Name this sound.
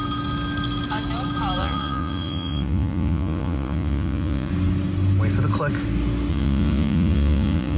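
gas valve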